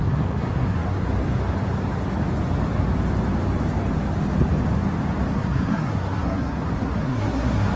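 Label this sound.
car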